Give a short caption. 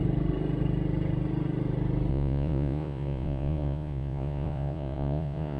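Motorcycle engine running under throttle as the bike rides along.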